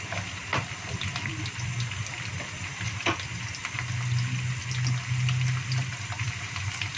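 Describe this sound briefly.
Sliced shallots, garlic and bird's-eye chillies frying in a little oil in a non-stick wok: a soft, steady sizzle.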